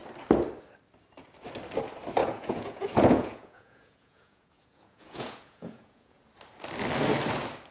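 Knocks and clunks of metal table-saw stand parts and molded pulp packing being handled and lifted out of a cardboard box, with a longer scraping rustle near the end.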